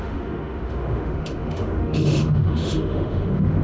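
Nylon zip ties being ratcheted tight round the bike's cables: several short zipping bursts, the longest a little past the middle, over a low steady rumble.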